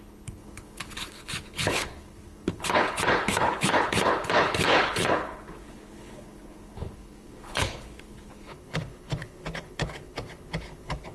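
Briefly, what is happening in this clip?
Kitchen knife chopping on a wooden cutting board, slicing onion and mincing garlic.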